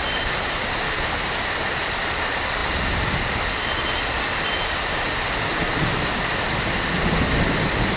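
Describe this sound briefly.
Woodland ambience: a steady insect chorus with a high, fast, evenly pulsing note over a low rumble.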